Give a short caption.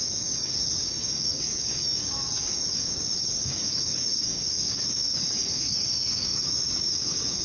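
Steady, high-pitched chorus of insects, a continuous shrill trill, with faint short calls now and then beneath it.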